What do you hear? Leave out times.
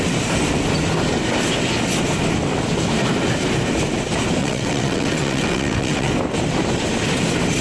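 Flat wagons of a container freight train rolling past close by, their wheels running on the rails with a steady, loud, continuous noise.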